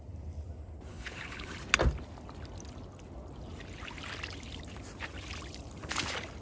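Water splashing and dripping from a mesh fish keep net lifted out of the shallows, in uneven bursts that are strongest near the end. A single sharp knock about two seconds in is the loudest sound.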